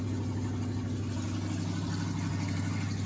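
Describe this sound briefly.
Ford 351 Windsor V8 breathing through open shorty headers with no exhaust pipes, started cold for the first time.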